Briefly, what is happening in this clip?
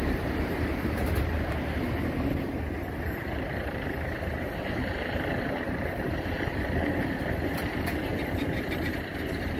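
Union Pacific passenger cars of a train rolling past on the rails: a steady rumble of wheels and running gear.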